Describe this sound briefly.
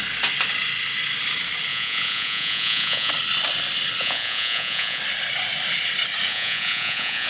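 Battery-powered toy train's small electric motor and gears whirring steadily.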